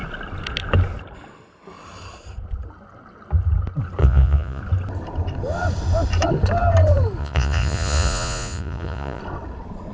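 Scuba breathing heard underwater: the regulator hissing and bursts of exhaust bubbles, over a low rumble of water moving past the camera from a few seconds in. In the second half, a few muffled voice sounds come through a regulator, along with a few sharp clicks.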